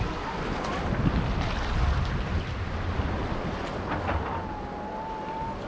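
Wind buffeting the microphone over surf washing on the beach. A thin high tone is held for about a second near the end.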